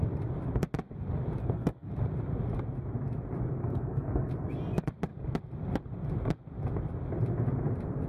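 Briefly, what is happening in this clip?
Fireworks display.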